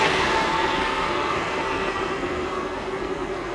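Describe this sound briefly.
A ČD class 471 CityElefant double-deck electric unit approaching and drawing in past the platform.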